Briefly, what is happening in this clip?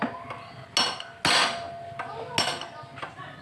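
A hammer strikes a steel drift to drive a new steering-head bearing cup (race) into the head tube of a Yamaha Jupiter Z motorcycle frame.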